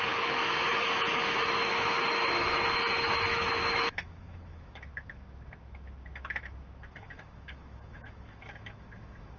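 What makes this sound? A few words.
vacuum cleaner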